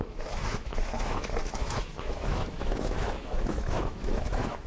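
Freezer frost being chewed close to a clip-on microphone: dense, irregular crunching and crackling with sharp crisp clicks, as the icy frost breaks between the teeth.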